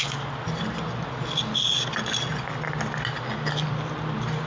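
Small plastic clicks and light knocks from a car tweeter and its plastic mounting cup being handled and fitted together, with one sharper click just after the start and a scatter of smaller clicks through the middle. A faint steady low hum runs underneath.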